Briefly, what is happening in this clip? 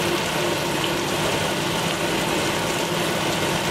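Beef steaks sizzling faintly in a hot ridged grill pan, a steady soft crackle.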